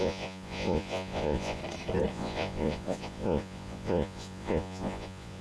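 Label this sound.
pig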